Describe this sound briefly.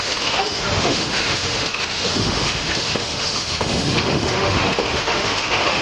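Building demolition by a Case hydraulic excavator: continuous crunching, cracking and clattering as the building's wood framing and cladding break apart and debris falls.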